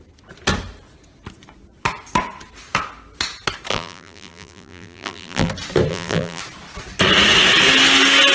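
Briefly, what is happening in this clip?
Personal bullet-style blender.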